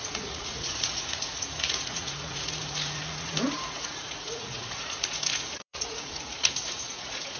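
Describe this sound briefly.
Syrniki (cottage-cheese pancakes) sizzling in oil in a non-stick frying pan: a quiet, steady frying crackle.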